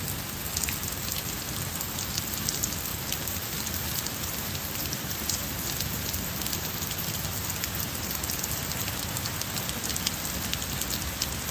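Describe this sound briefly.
Steady rain falling on wet stone paving and garden plants, with many small drop impacts ticking close by.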